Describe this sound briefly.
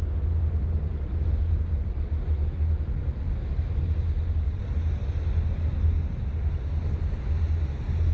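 Steady low rumble of wind buffeting the microphone on the bow of a Sea Ray Sundancer cruiser under way, with the rush of water along the hull.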